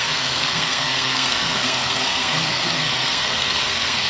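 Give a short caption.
HO scale model trains running past on sectional track: a steady rush of small metal wheels rolling on the rails, with a low wavering hum underneath.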